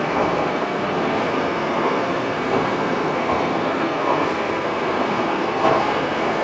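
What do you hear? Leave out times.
Steady hum and hiss of a large indoor space with a faint steady tone while a KONE Monospace 700 machine-room-less traction glass elevator comes to the landing.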